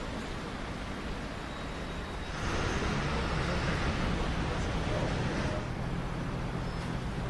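Bugatti Chiron's quad-turbo W16 engine running steadily at idle. About two and a half seconds in, a louder rushing hiss joins the low engine note.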